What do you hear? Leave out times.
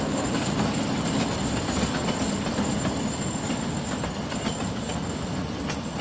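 A small narrow-gauge steam locomotive and its coaches pass by.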